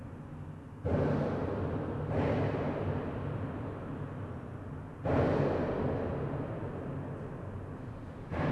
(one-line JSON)
{"title": "Theux, Belgium - Inside the bridge", "date": "2018-06-22 20:30:00", "description": "Recording of the technical tunnel of the Polleur bridge : I'm not on the motorway but below, not on the bridge but inside. It's a extremely noisy place, especially when trucks drive on the expansion joint ; moreover elastomer padding are missing.", "latitude": "50.54", "longitude": "5.88", "altitude": "244", "timezone": "Europe/Brussels"}